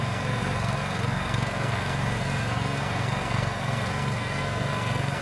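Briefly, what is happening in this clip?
Small engine of a homemade hydraulic water-well drilling rig running steadily under load, with an even low throb.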